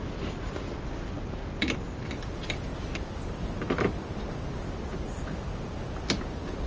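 A handful of faint, short clicks and taps scattered over a quiet background, with a sharper click near the end.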